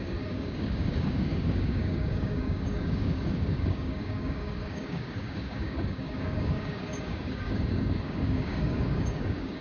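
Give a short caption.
Freight train's covered hoppers and tank cars rolling past close by: a loud, steady rumble of steel wheels on rail with some clickety-clack.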